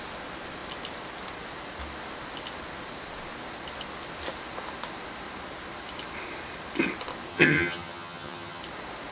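Computer mouse clicks, a dozen or so scattered short clicks, several in quick pairs, as orders are placed in trading software. A brief louder sound that falls in pitch comes about seven and a half seconds in.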